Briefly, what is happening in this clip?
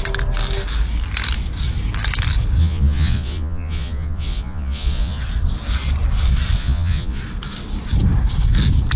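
Aerosol spray paint cans hissing in repeated passes of differing length, stopping and starting with short gaps between, over a low rumble.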